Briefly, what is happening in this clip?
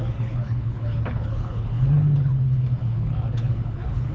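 Engines and exhausts of modified cars running with a steady low drone as they drive out slowly one after another.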